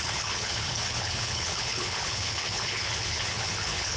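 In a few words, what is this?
frying fish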